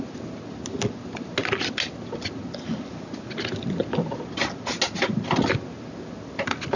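Hands handling and pressing a plastic Play-Doh mold down onto modelling dough: scattered soft clicks and taps of the plastic pieces with short squishy rustles.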